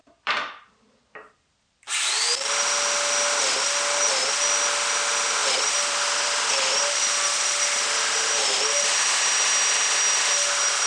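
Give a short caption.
A few knocks of wood being handled.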